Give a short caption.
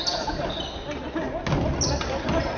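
Badminton rackets striking shuttlecocks on several courts at once, a rapid irregular run of sharp clicks, with players' voices echoing in a large sports hall.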